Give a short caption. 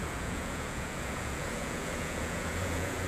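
Steady din of city road traffic beneath an elevated expressway.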